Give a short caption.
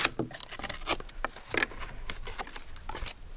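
Cardboard packing pieces being pulled off a lawn mower's handle and handled: an uneven run of rustles, scrapes and clicks.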